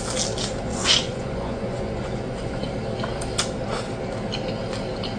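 Biting and chewing a crisp, consommé-dipped birria taco: wet, squishing mouth sounds with a few sharp crunches.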